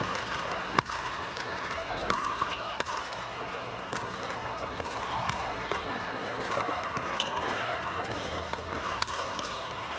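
Pickleball paddles striking a hard plastic ball in a rally: sharp, irregular pops, the loudest about half a second in and near the end, over steady background chatter.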